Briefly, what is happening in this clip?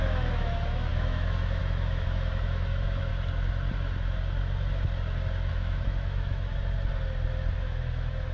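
Kubota tractor's diesel engine running under load as it pulls a disc plough through the soil.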